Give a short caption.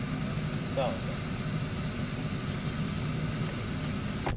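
Car running, a steady engine and road rumble heard inside the cabin.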